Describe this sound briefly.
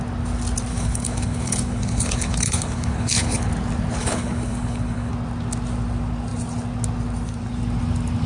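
Dry twigs and sticks rattling and snapping as kindling is laid on a freshly lit fire in a brick fire pit.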